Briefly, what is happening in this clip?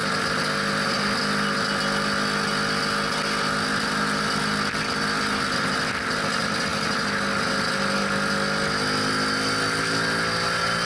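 Lambretta SX 200 scooter's two-stroke single-cylinder engine running steadily while riding, its pitch drifting gently up and down with the throttle, over a steady rushing hiss.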